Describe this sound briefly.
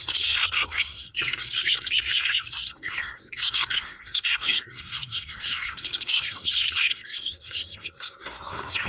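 Several budgerigars chattering and chirping: a busy, nearly unbroken stream of quick calls with only short pauses.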